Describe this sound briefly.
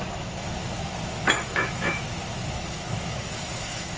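Mapo tofu sizzling steadily in a frying pan over a gas burner.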